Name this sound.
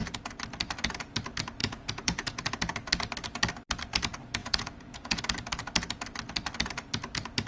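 computer keyboard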